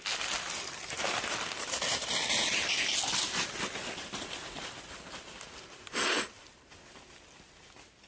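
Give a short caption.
Footsteps crunching and rustling through dry fallen leaves.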